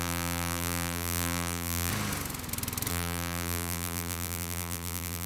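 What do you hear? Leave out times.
Yard-Man walk-behind lawn mower's small single-cylinder engine running smoky on octane booster as fuel, with octane booster in its oil.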